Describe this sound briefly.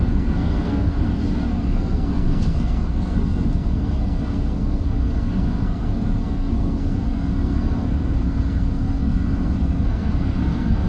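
Engine drone and road noise inside a vehicle's cab while it drives along steadily.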